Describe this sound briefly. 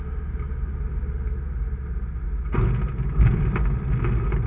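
Sling 2 light aircraft's Rotax 912 four-cylinder engine and propeller heard from inside the cockpit. It runs at low power.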